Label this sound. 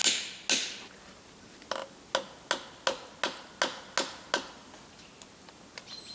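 tool strikes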